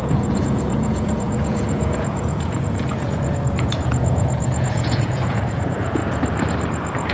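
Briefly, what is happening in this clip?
Tennis ball being hit back and forth in a slow rally.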